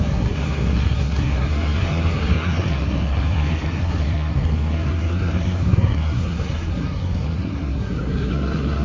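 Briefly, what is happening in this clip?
A line of motorcycles riding past one after another, touring bikes and sport bikes among them, their engines running and revving as each pulls away.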